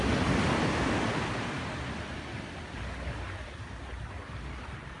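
Small waves washing up onto a sandy beach. The wash is loudest in the first second or so and then slowly dies away.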